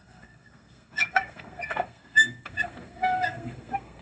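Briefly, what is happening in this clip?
Steel lug wrench clinking and knocking on the lug nuts of an alloy car wheel as the nuts are tightened.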